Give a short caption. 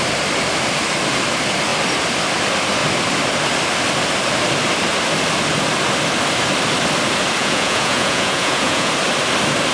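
Waterfall pouring down a rock face into a pool: a steady, unbroken rush of falling water.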